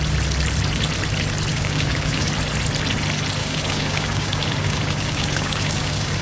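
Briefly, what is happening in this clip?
Olive oil sizzling and crackling in a pan of ajillo, a dense spitting crackle with a steady low hum underneath.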